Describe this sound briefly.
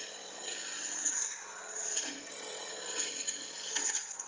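Firman four-stroke backpack brush cutter running steadily as its cutting head sweeps through low weeds.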